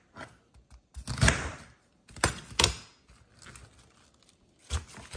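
Knife cutting a green cabbage on a glass cutting board: a handful of sharp knocks as the blade meets the glass, with crisp crunching and crinkling of the leaves, then cabbage pieces rustling as they are gathered off the board by hand.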